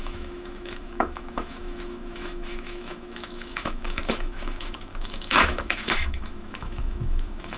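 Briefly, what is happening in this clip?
Clear plastic shrink-wrap being peeled and torn by hand off a sealed DVD box set, crinkling and crackling.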